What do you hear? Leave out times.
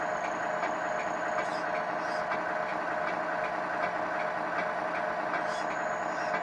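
Simulated diesel truck engine idling, played through the speaker of an RC semi truck's multi-function control unit: a steady, evenly pulsing idle.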